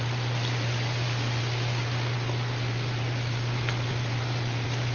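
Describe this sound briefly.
Steady low machine hum under an even hiss, with a couple of faint ticks.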